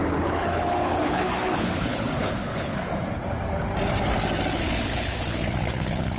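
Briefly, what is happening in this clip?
Engines of antique cars running as they drive past one after another. The sound changes abruptly a few times as one car's pass gives way to the next.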